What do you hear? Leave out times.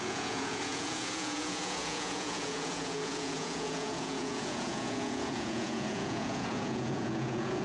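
A pack of dirt-track modified race cars' V8 engines running hard in a heat race, several engine notes overlapping and rising and falling in pitch as the cars drive through the turns and pass by.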